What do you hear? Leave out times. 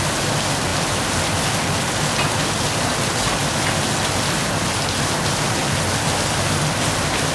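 Steady rain falling, an even hiss throughout.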